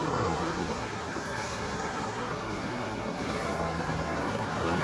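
The Rusi ADX150's 150cc liquid-cooled engine running at low speed, with steady street traffic around it. A faint engine hum is clearest in the first second.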